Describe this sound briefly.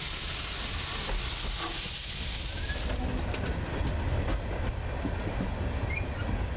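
Loaded Herzog ballast hopper cars of a slow freight train rolling past with a steady low rumble. A strong hiss.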